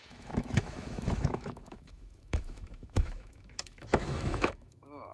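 Handling noises: rustling and scraping with a few sharp knocks, then a short creak near the end.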